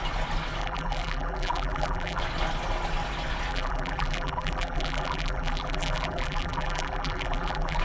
Drava river, Melje, Maribor - shaft